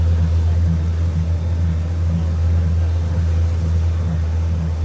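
Amusement-park ride train running, heard from inside a carriage: a loud, steady low drone.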